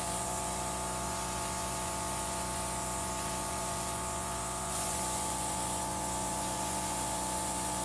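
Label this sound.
air gun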